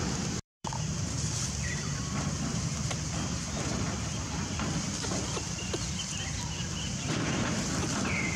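Outdoor ambience over dry leaf litter: light crackling and rustling of dry leaves as macaques move and handle them, louder for a moment about seven seconds in, with a few short high calls, one falling call near the end. The sound cuts out completely for a moment about half a second in.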